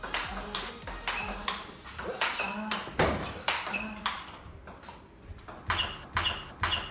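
Large-ball (44 mm) table tennis rally: the ball clicks sharply off the rackets and the table in a quick, steady alternation of hits and bounces.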